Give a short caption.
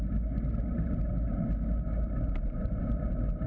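Wind rushing over a bike-mounted GoPro Hero 3 during a fast mountain-bike descent, with steady tyre noise on asphalt and scattered rattles and knocks from the bike over bumps.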